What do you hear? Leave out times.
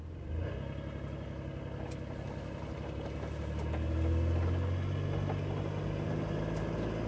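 Car engine and road noise heard inside the cabin of a moving vehicle.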